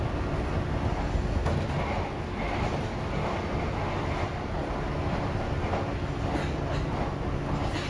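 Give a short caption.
Interior running noise of a JR West 413 series electric train.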